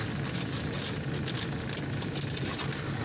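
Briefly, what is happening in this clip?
A steady low mechanical hum throughout, with scattered sharp clicks and crackles of eating from a takeout food container.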